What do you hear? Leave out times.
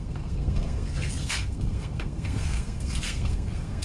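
Slotted ice skimmer scooping slush and water out of an ice-fishing hole: a few short wet scrapes and splashes over a steady low rumble.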